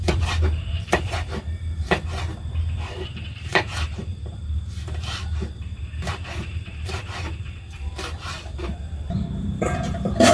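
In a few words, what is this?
knife chopping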